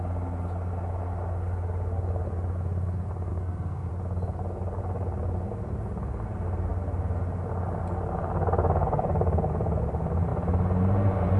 world superbikes 2004 ... superbikes superpole ... one point stereo mic to minidisk ...
Longfield, UK, 31 July, 16:00